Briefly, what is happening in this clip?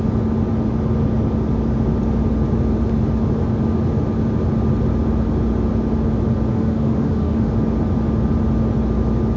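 Airliner cabin noise in cruise flight: a steady roar of engine and airflow, with a constant low hum and a fainter, higher steady tone running through it.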